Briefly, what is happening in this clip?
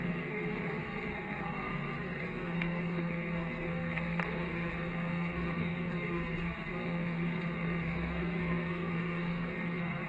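Case IH tractor's diesel engine running steadily while pulling a field cultivator, heard from inside the cab.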